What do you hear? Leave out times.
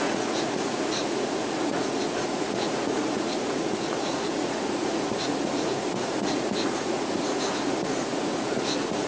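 Pen writing on paper: irregular scratching strokes and small taps and clicks, over a steady low room hum.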